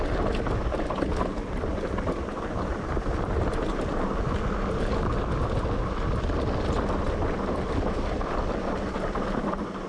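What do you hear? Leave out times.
Wind buffeting the microphone of a camera riding on a mountain bike, with the rumble of the bike rolling along a trail underneath.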